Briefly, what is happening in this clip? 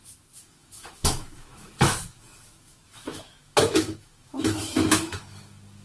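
Crinkly rustling and a string of small clicks and knocks as a bag of coffee beans and the grinder are handled on the counter.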